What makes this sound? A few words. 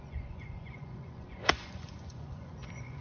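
golf shot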